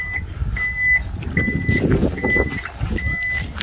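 The Toyota Vellfire's power tailgate warning buzzer beeps steadily while the tailgate opens, about once every 0.8 seconds. It stops a little before the end, as the tailgate reaches fully open. A low rumble runs underneath.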